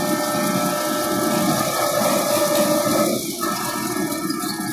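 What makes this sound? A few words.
welding positioner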